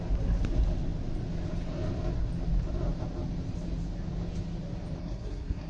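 TTC streetcar running along its track, heard on board as a steady low rumble.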